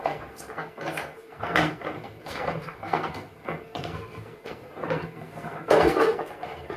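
Irregular knocks and clatters of a plastic cup handled by a baby against the plastic of a bathtub and bath basket, the loudest about five and a half seconds in.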